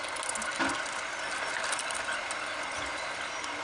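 Scissors snipping through white chart paper in a run of small, irregular snips, with the paper rustling as it is turned.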